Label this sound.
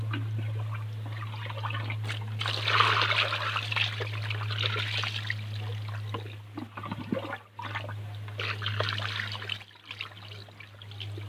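water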